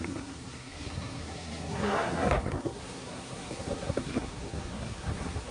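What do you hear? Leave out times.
25 hp Mercury outboard motor running steadily as the boat cruises.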